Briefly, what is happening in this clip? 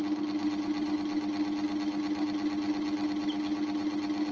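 A steady, even hum runs without change, with a few faint, short, high peeps from young chicks scattered through it, about seven in all.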